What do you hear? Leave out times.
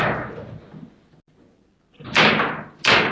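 Table football (foosball) being played fast: an irregular run of sharp knocks and clacks from the ball being struck by the rod-mounted players and bouncing off the table walls, with a few louder slams.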